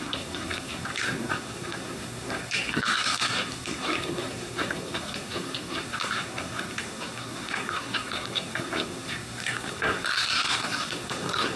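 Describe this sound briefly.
Close-miked chewing and crunching of crispy fried chicken and French fries: many small crackles and clicks.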